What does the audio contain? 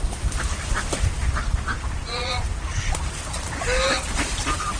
Several types of ducks swimming in a lake at the park of Athalassa in Nicosia, Cyprus.
The recording took place on November of 2018.